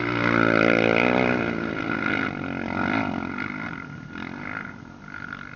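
Racing quad (ATV) engines going past at speed: the first is loudest about half a second in, its pitch dropping as it goes by, and a second quad follows a little fainter around two and a half seconds in.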